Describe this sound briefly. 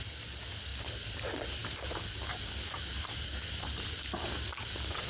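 Close-miked eating by hand: wet chewing and lip smacking, with fingers squishing and mixing curry-soaked rice and fish on a plate, over a steady faint high whine.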